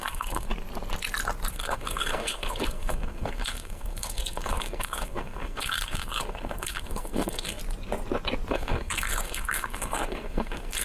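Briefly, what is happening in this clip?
Close-miked eating of spicy snails: biting and chewing the soft, slippery snail meat.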